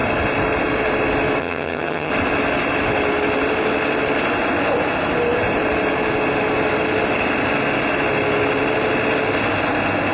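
Wedico radio-controlled Caterpillar 345D model hydraulic excavator running as it digs, a steady mechanical drone with a thin whine that comes and goes as the boom and bucket move.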